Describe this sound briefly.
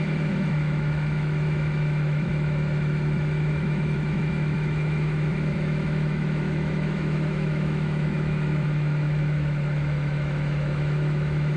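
Electric mountain bike's mid-drive motor humming steadily while ridden, its pitch stepping up and down several times.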